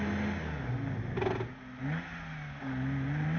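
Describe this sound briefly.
BMW 325e 2.7-litre straight-six engine in a homemade tractor, revved up and down repeatedly under load while driving through mud.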